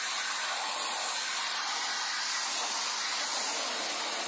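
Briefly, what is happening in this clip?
Pressure washer running, its water jet hissing steadily against a tractor radiator's fins to flush dirt out of the core.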